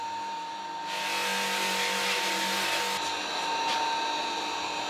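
Polishing buffer running steadily with a whine, the knife handle held against the wheel with pink buffing compound, giving a louder hiss from about one to three seconds in.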